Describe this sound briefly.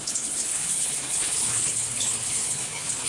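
Batter-coated paneer pieces deep-frying in hot ghee.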